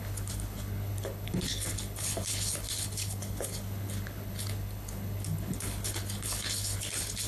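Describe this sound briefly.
Small printed paper slips being scrunched and twisted into little balls by hand.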